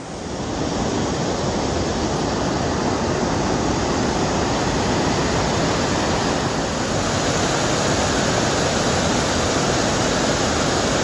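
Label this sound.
rushing noise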